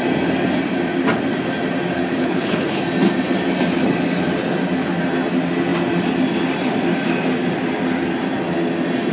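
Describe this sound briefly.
Empty coal hopper cars of a freight train rolling past: a steady rumble and rattle of steel wheels on rail, with scattered sharp clicks.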